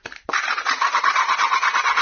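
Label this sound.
plastic wrapping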